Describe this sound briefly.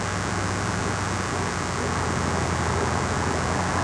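Propeller aircraft engines running steadily on a carrier deck before takeoff, under the hiss of an old film soundtrack.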